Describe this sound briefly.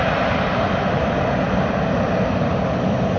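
Airbus A380's four turbofan engines running steadily at taxi power: an even rushing drone with a low hum and a higher steady tone that holds without change.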